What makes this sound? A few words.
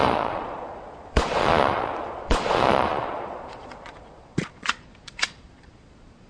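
pistol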